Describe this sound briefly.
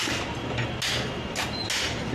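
Butcher's large knife chopping through goat shoulder and ribs on a wooden stump block.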